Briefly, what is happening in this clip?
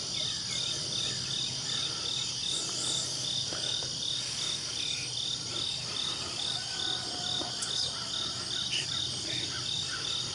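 Steady chorus of night insects.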